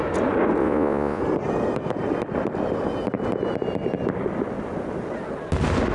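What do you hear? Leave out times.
Aerial firework shells bursting.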